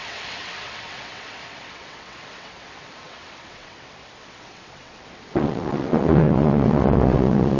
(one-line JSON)
{"title": "Rende 2nd Rd., Bade Dist. - Thunderstorms", "date": "2017-08-27 17:53:00", "description": "Thunderstorms, wind, rain, Zoom H2n MS+XY", "latitude": "24.94", "longitude": "121.29", "altitude": "141", "timezone": "Asia/Taipei"}